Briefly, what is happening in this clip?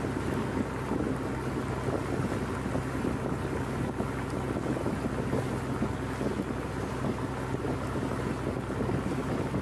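The engine of an old wooden fishing boat running steadily as the boat cruises, with water and wind noise on the microphone.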